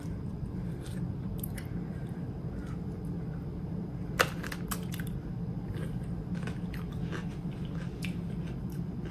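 Close-up chewing and crunching of food in the mouth: many small irregular crunches, with one sharper bite about four seconds in, over a steady low hum.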